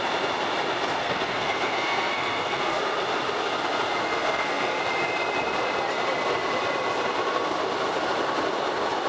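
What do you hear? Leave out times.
Postojna Cave's narrow-gauge electric tourist train running along its track, a steady rattle and rumble of wheels and cars.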